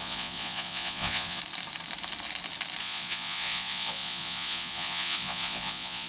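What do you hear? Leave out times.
Sliced garlic and green onion sizzling in olive oil in a nonstick frying pan, stirred with a wooden spatula that knocks against the pan now and then.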